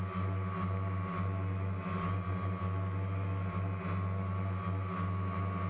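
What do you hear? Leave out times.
Multirotor drone's electric motors and propellers running steadily while it hovers, heard up close from its own camera: a loud, even hum with a steady higher whine.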